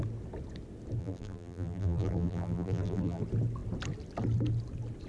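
Small waves lapping and slapping against the hull of a plastic sit-on-top kayak, in uneven low thumps with faint clicks.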